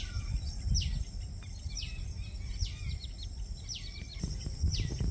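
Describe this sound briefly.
Outdoor bird chorus.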